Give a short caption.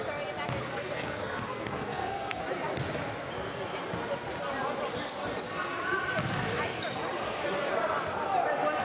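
Basketball bounced on a hardwood gym floor during a free throw, over the talk of spectators echoing in a large gym, with short high sneaker squeaks throughout.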